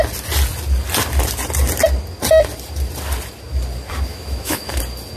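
Metal detector giving a few short beeps amid scattered rustling and knocking from handling in the dirt, with a faint steady high tone coming in about halfway through.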